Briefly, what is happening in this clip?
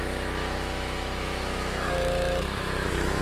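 A gas pressure washer's 6.5-horsepower Predator engine runs steadily, with water spray hissing from the wand.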